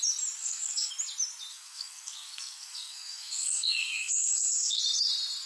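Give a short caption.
Small songbirds chirping and trilling in high-pitched, rapid phrases, several calls overlapping and coming in bursts.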